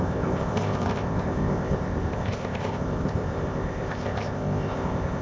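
Soup thickened with cornflour simmering in a pot, a steady bubbling with faint small pops.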